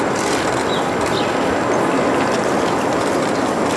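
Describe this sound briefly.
Steady outdoor background noise with faint scattered clicks.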